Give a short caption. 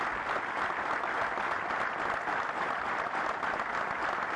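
Sustained applause from a large crowd of many people clapping, steady throughout.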